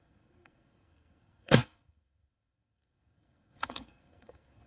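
A single sharp shot from a Jade 5.5 mm spring-piston air rifle with a weak mainspring, a little under two seconds in. Some two seconds later come scattered rustles and clicks.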